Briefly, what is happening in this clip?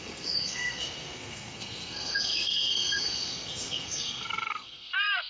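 Ruddy shelducks calling: a series of goose-like honking calls, some single and some in quick runs of short notes.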